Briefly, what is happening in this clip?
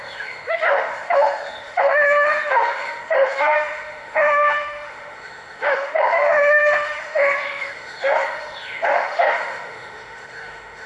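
Rabbit-hunting dogs baying as they run a swamp rabbit's trail: repeated barking calls in bouts with short breaks.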